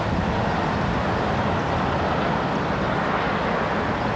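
Steady, loud machine rumble with a low hum running underneath.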